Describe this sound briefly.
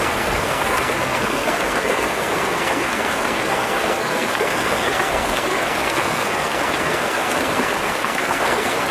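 Shallow brook running over flat rock shelves: a steady, even rush of water.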